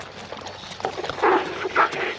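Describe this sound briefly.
Kiko goats drinking from a stock tank.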